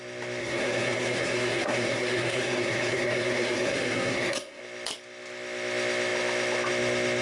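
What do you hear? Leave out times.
Pneumatic brad nailer firing into MDF panel joints: about seven sharp shots, some in quick pairs, over a steady machine hum.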